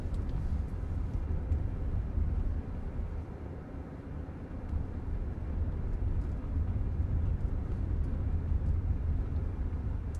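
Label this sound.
car interior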